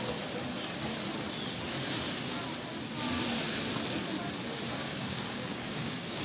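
Meat skewers sizzling on a hot flat-top steel griddle, a steady hiss, with crowd voices faint behind.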